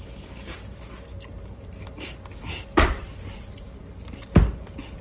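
A person chewing crinkle-cut french fries, with two sharp thumps about three and four and a half seconds in.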